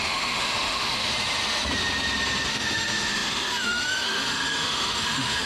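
Handheld Dyson vacuum running with its nozzle held at an electric drill's step bit as it cuts through fiberglass. A steady rushing noise with a high whine that dips in pitch about four seconds in.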